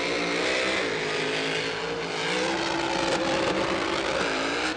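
Monster truck's supercharged V8 engine revving, its pitch climbing and dropping several times, then cutting off abruptly near the end.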